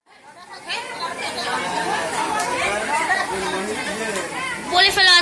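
Chatter of several people talking at once, starting after about a second of silence; a nearer, louder voice comes in near the end.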